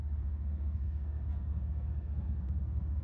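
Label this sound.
diesel locomotive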